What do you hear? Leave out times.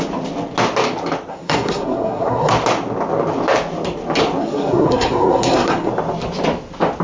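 Foosball table in fast play: irregular sharp clacks and knocks of the plastic players striking the ball and the rods being slid and spun, over a steady rattle. The busy stretches are broken by a couple of brief lulls.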